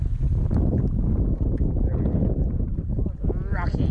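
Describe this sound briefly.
Wind buffeting the camera microphone on open water: a loud, steady, low rumble that runs on without a break.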